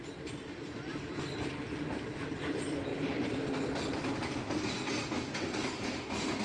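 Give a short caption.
Passenger train running along the track, its wheels clattering in a dense, continuous rattle over the rails, heard loud through an open carriage doorway.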